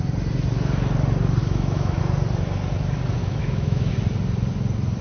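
Steady low drone of an engine, growing a little louder about a second in.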